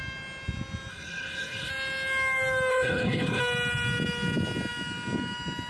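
High steady whine of an RC model jet's motor in flight, dipping slightly in pitch about two and a half seconds in. Gusts of wind rumble on the microphone and are loudest in the middle.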